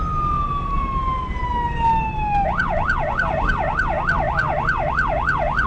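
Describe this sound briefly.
Vehicle siren: a slow wail falling in pitch.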